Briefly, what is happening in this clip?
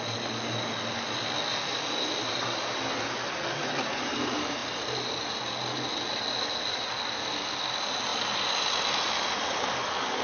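Model railway train running on its track.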